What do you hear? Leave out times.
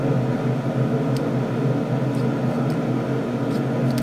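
A steady low hum of background noise, like a fan or appliance running, with a few faint light clicks of small plastic toy pieces being handled.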